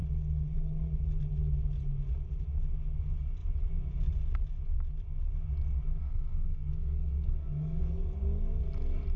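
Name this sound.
car engine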